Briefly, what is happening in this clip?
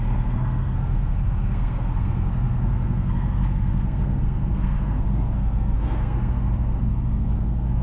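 A moving car's engine and road noise.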